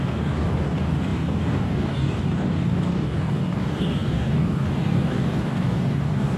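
Steady low background rumble at an even level, with a brief faint high chirping near the end.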